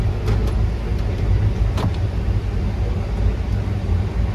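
Cabin noise of a Dash 8-100 turboprop airliner: a steady low drone with hiss, and a few sharp rattling clicks.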